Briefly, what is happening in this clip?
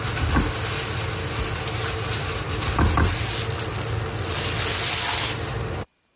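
Kitchen work sounds.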